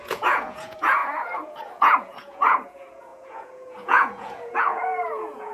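Yorkshire terriers barking and yipping in about six short outbursts, reacting to an alarm siren. Under them the siren wails steadily, its pitch slowly falling.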